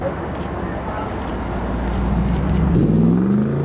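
Mercedes G-Wagon's engine running, then revving up as the SUV pulls away, its pitch rising over the last second. A sharp knock comes just after the start, over a noisy background of voices.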